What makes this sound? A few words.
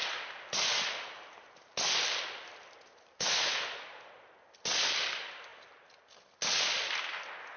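gunshot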